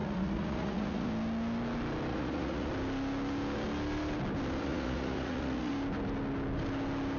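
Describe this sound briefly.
V8 Supercar's V8 engine at racing speed, heard inside the cockpit, very loud throughout. Its note climbs and drops again and again as the car accelerates, brakes and changes gear, with short breaks at the shifts.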